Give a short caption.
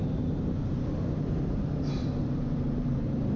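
Turbocharged Ford Coyote 5.0 V8 heard from inside the Mustang's cabin making a wide-open-throttle pull in third gear on boost: after a steadier stretch.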